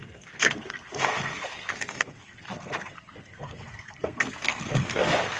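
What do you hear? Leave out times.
Sea water lapping and sloshing against the hull of a small drifting outrigger boat, swelling and easing in waves. Wind noise on the microphone and a few sharp knocks are mixed in.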